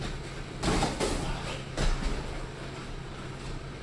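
Boxing sparring: a few sudden thuds from gloved punches and footwork on the ring canvas, the strongest about a second and two seconds in, over a steady low hum.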